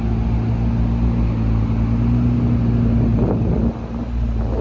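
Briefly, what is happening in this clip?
Car engines running low and steady.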